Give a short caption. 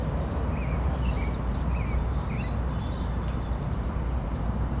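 Steady low rumble of distant city traffic, with scattered short high chirps of small birds.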